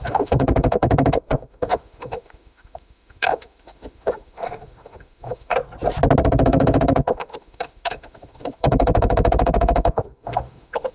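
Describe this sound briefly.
Metalworking with hand tools at a steel bench vise.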